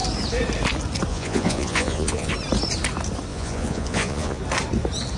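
Footsteps on stone paving, heard as scattered short clicks at irregular intervals, over a steady low wind rumble on the microphone.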